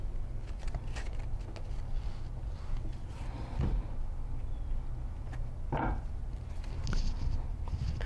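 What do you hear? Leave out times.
Oracle cards being shuffled and handled, with one card laid down on a cloth-covered table.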